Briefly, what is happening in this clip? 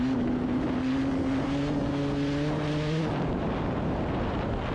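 Trail motorcycle engine running under a rider.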